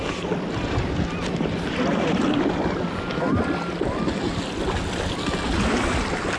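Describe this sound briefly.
Wind buffeting the microphone and small waves lapping at a gravel shore.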